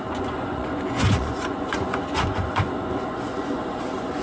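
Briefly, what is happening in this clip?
Light clicks, taps and rattles of small parts, screws and connectors being handled while a Technics RS-BX707 cassette deck is taken apart.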